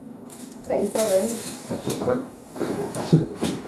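Brief vocal sounds with no clear words from a person, mixed with light clicks and taps of small objects being handled on a table.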